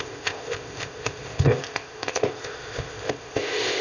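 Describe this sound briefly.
Irregular small clicks, taps and light scrapes of fingers and a small screwdriver working on the opened metal frame of a Samsung Galaxy S6 Edge, as screws are undone and parts are pried loose. The clicks are short and sharp and scattered throughout.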